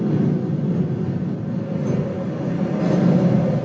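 Steady low rumble with a hum, from the soundtrack of tokamak plasma footage played through the room's speakers.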